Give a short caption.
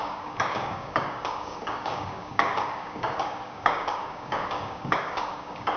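Table tennis ball in a backhand push rally: the ball clicks in a steady, even rhythm, alternately struck by the bats and bouncing on the table. The strokes are backhand pushes, cutting backspin under the ball.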